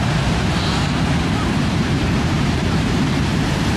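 Pacific Ocean surf breaking on a sandy beach, a steady rushing wash, with wind buffeting the microphone.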